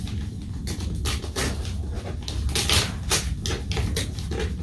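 Brown kraft-paper wrapping on a book rustling and crinkling as it is pulled open, in short, irregular crackles.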